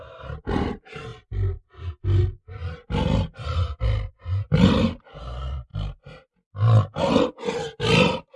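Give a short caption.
Gorilla grunting.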